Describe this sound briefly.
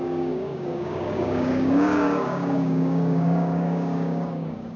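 Several off-road race truck engines running hard together at different pitches, revving up and falling back as the trucks work through the corners.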